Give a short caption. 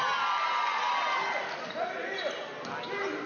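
Live basketball game sound in an echoing gym: a basketball bouncing on the hardwood floor, with players' and spectators' voices calling out.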